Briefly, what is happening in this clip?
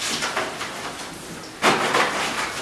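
Young puppies scrabbling about on a tile floor, their claws scratching and toys scraping across it in irregular bursts.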